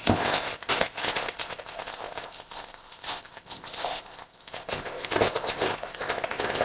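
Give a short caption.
A well-taped envelope being opened by hand: the packaging crinkles and crackles irregularly, with some tearing as the tape gives.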